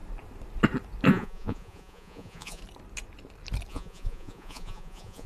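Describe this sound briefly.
Close-miked eating sounds from a man eating rice and fried fish with sambal by hand: steady chewing, biting, lip smacks and wet mouth clicks.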